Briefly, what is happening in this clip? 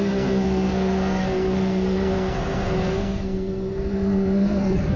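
Can-Am Maverick X3 Turbo's turbocharged three-cylinder engine launching at full throttle up a sand dune, heard from the cab with wind.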